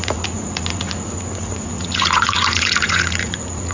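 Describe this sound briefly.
Condensed-milk gelatin mixture poured from a bowl into a plastic tub onto a set layer of corn jelly.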